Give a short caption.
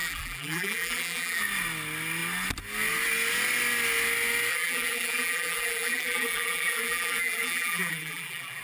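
Two-stroke snow machine engine being ridden hard through deep snow.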